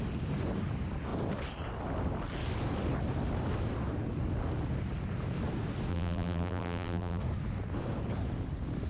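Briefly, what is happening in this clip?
Wind rushing over the camera microphone at skiing speed, with skis hissing and scraping on groomed snow in a series of swells through the turns.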